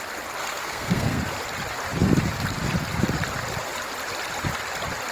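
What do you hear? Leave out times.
Shallow river running over a stony bed in a steady babbling rush.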